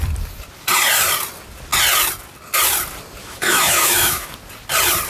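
A garden rake scraping across a wet lawn in five quick strokes, about one a second.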